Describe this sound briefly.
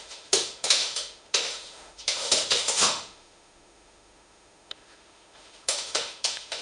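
Terrier sniffing and snuffling in irregular clusters of short bursts, with scattered clicks of its claws on a laminate floor, broken by a few brief pauses.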